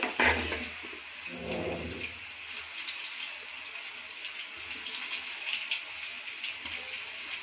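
Soya kababs sizzling and crackling in hot oil in a frying pan on low heat, a steady hiss full of small pops. A single sharp knock comes about half a second in.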